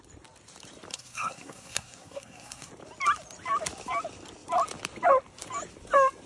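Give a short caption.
Beagles baying as they run a rabbit: many short, high hound barks and bawls in quick runs.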